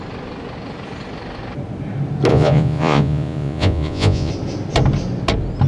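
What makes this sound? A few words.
payphone keypad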